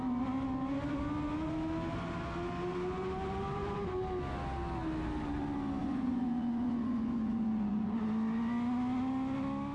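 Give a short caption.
Dwarf car's motorcycle engine at racing speed.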